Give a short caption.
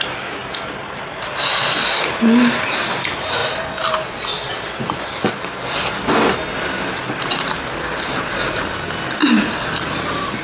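Close-mic mouth sounds of eating by hand: wet chewing and lip smacks with many small crisp clicks as fried tempeh and spicy jengkol with rice are bitten and chewed.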